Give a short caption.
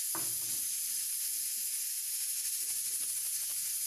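Steady sizzling hiss of cooking oil heating in an iron wok on a gas stove.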